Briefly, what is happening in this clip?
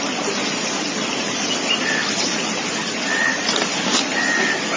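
Steady faint outdoor background hiss with a few short, faint bird chirps scattered through it.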